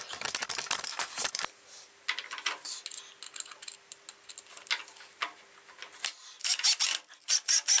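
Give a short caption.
Irregular short bursts of clicks, knocks and ratcheting rattles as wood and metal parts and hand tools are handled and fitted to a wooden table saw fence lock, over a faint steady hum.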